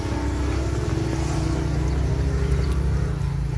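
Steady low motor or engine hum.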